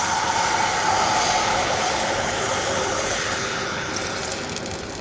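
Strained tamarind juice poured into hot oil in a pan, sizzling with a steady hiss that eases slowly and cuts off suddenly near the end.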